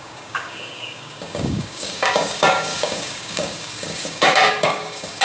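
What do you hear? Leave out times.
Shallots and ground ginger-garlic paste frying in a stainless steel pan with a faint sizzle.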